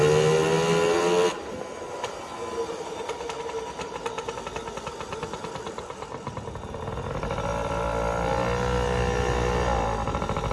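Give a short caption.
Yamaha PW50's small 49cc two-stroke single engine running and revving while ridden.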